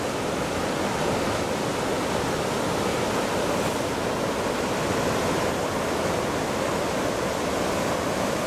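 River rapids rushing steadily, whitewater pouring over and around boulders, a loud, even roar of water.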